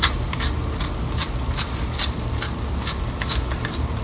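A salt shaker being shaken over raw ribeye steaks in a steady rhythm, about two to three shakes a second, over a low steady hum.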